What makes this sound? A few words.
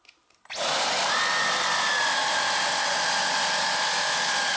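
vacuum cleaner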